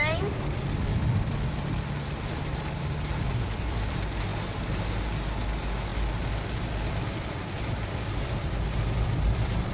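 Heavy rain falling on a Toyota Yaris's roof and windshield, heard from inside the cabin as a steady hiss, with tyre noise on the flooded road and the engine running low underneath.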